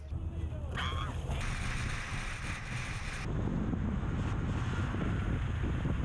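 Wind buffeting the camera microphone as the open pickup truck bed moves down the road, a steady low rumble. There is a short shout about half a second in and a couple of seconds of hiss in the middle.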